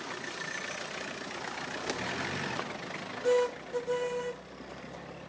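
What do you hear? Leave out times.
A car engine running steadily as the car drives.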